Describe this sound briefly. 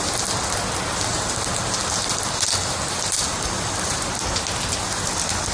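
Campfire crackling: sharp wood pops scattered over a steady low hiss.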